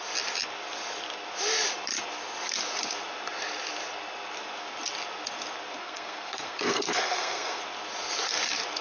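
Scattered light metallic clicks and scrapes from pliers gripping and turning a PL259 connector as it is screwed down onto RG213 coax, with a busier run of clicks about six and a half seconds in.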